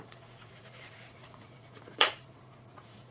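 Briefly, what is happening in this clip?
Hard plastic casing of an Airthings Wave radon detector handled in the hands.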